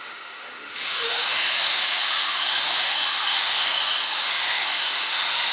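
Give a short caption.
Sure-Clip electric horse clippers running and cutting a horse's coat with a steady buzz and a thin high whine.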